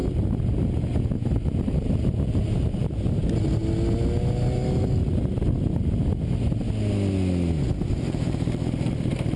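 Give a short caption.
Kawasaki ZX-10R's inline-four engine under hard riding, its revs climbing and dropping again and again through the gears.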